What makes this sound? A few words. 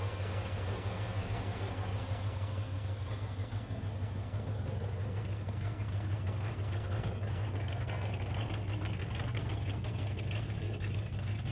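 truck engine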